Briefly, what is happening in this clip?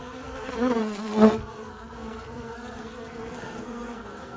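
Honeybees buzzing in a steady drone around a sugar-syrup jar feeder on the hive.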